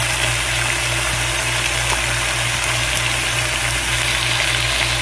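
Shrimp with diced peppers and onion sizzling steadily in a frying pan, a constant frying hiss with small crackles.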